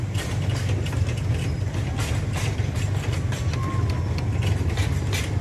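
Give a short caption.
Ride aboard a petrol-engined miniature passenger train: a steady low engine and running rumble with irregular clicks and rattles.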